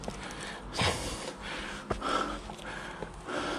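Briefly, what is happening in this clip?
A hiker panting hard.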